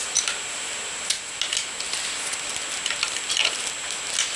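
Irregular sharp metallic clicks and ticks of hand tools against the shift detent arm, its spring and the aluminium engine case of a 2-stroke dirt bike, as the detent is slowly levered off with light pressure.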